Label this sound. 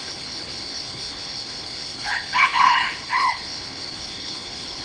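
junglefowl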